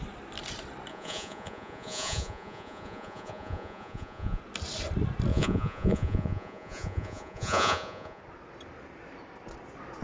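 Handheld electric drill boring into a wooden speaker cabinet in short spells, the bit rasping and scraping through the wood. One loud, short burst comes about seven and a half seconds in.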